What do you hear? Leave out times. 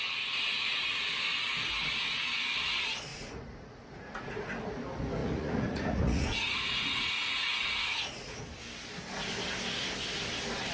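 Haas VF-0 CNC vertical machining centre running a test program.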